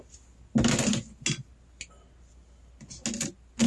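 A few light clicks and taps of hard plastic card holders being handled, in irregular clusters about a second in and again near the end.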